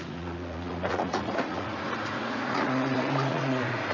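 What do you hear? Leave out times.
Plastic front bumper of a Honda Civic being pried off its mounts: a few sharp clicks and knocks from its clips.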